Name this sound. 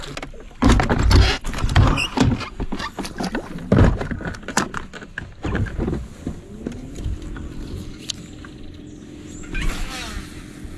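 trolling motor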